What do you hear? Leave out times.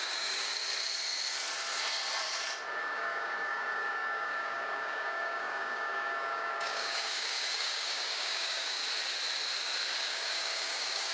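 Stationary disc sander running while the leading edge of a model jet's stabilizer is pressed against the disc: a steady, loud hiss of abrasive grinding the edge.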